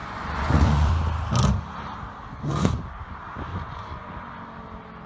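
Audi RS4 B8's 4.2 V8 with a tuned aftermarket exhaust, accelerating hard and loud, with two sharp bangs about one and a half and two and a half seconds in; afterwards the engine sound settles to a steadier, quieter level.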